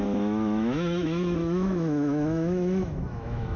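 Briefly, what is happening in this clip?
Small off-road racing engine heard close up from onboard, revving hard and falling back again and again as it runs through mud.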